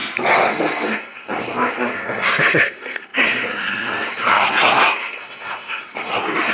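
Two dogs play-fighting, growling in rough bursts of about a second each, four or five times.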